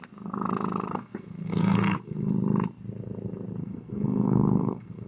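Raccoon growling: a run of about five rough, buzzing growls, each shorter than a second, with short pauses between them.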